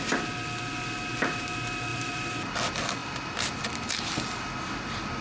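Kitchen cooking sounds: a steady hiss with a faint steady whine, broken by about seven sharp knocks and taps at uneven spacing, as utensils work on the pan and board.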